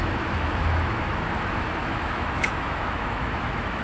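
Steady outdoor background noise with a low hum that eases about a second in, and one faint click near the middle.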